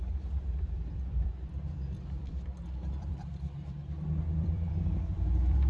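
A Jeep's engine and drivetrain, heard from inside the cab, running with a low rumble as it drives through soft, rutted sand; the rumble grows louder about four seconds in.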